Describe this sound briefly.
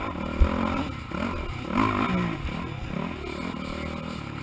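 Dirt bike engine under hard riding, its revs climbing and dropping over and over as the throttle is worked, with several sharp knocks and clatter from the bike over rough ground.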